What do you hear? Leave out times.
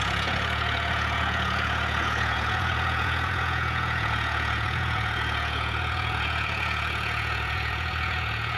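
Al-Ghazi tractor's diesel engine running steadily under load while pulling a tine cultivator through the soil.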